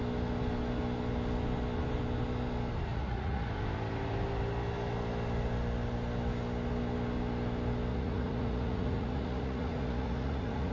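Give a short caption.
Motor scooter engine running steadily at cruising speed over a low rumble of wind and road.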